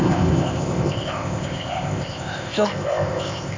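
Crickets chirping, short high trills repeating in small groups at an even pace, with a low hum fading out in the first half-second.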